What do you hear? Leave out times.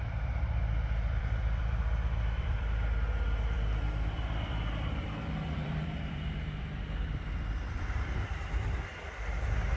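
Semi trucks driving slowly past one after another: a steady deep diesel engine rumble.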